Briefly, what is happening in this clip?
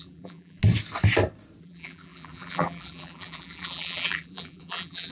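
A large sticker book's pages and a sheet of paper stickers being handled on a desk, with sticker paper being peeled.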